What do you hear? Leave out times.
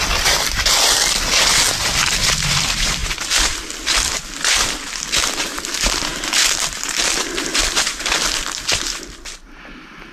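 Hikers' footsteps on a steep forest trail, an irregular run of steps.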